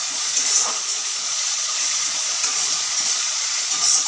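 Onion and spice paste sizzling in hot oil in a kadai as it is sautéed down, with a metal spatula stirring and scraping against the pan a few times.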